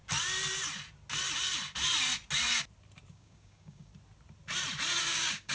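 Handheld electric screwdriver running in several short bursts, its motor whine rising as each burst starts and falling as it stops, with a pause of about two seconds midway. It is driving a screw into a plastic model part to cut the screw threads.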